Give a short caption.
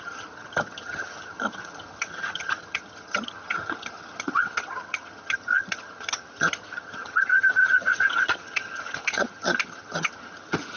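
Dog whining in short high cries.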